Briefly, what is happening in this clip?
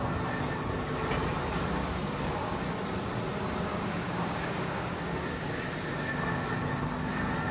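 Tannery machinery running steadily.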